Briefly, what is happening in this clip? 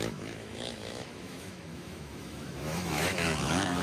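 Racing ATV engines revving hard under load on a hill climb, several quads passing in turn, each engine's pitch swinging up and down as it comes and goes.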